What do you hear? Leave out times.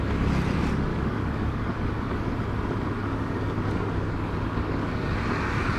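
Motorcycle riding at a steady cruising speed, a steady engine drone mixed with road and wind noise.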